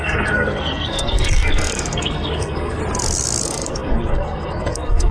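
Small birds chirping and singing in short curved notes. Several low thumps, loudest about one and a half seconds in and again near the end, and a brief high hiss a little after three seconds.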